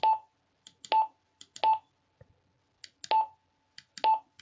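Retevis RT85 handheld radio's keypad beeping as its buttons are pressed: a sharp button click, then a short mid-pitched confirmation beep, five times at irregular intervals about a second apart, with faint key clicks in between.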